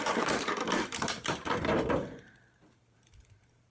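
Clear plastic blister-tray packaging crackling and clicking in quick, irregular snaps as an action figure is worked out of it. The noise stops a little past halfway.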